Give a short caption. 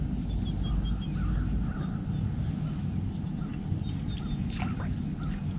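Birds calling in many short, repeated notes, over a steady low rumble.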